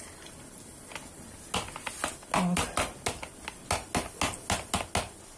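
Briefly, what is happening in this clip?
Metal ladle tapping and clinking against a plastic funnel and glass jar as fried eggplant pieces are pressed down into the jar.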